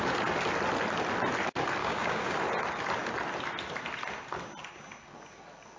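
Legislators in the assembly chamber applauding: a dense patter of many hands clapping that dies away in the second half.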